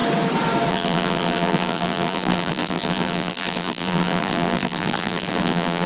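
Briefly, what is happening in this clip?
Small metal pieces clinking lightly: scattered sharp clicks.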